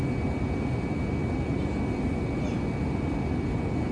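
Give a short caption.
Airliner cabin noise at a window seat over the wing of an Airbus A321neo in flight: a steady deep rush of airflow and the CFM LEAP-1A turbofan engine, with a thin, steady high-pitched whine on top.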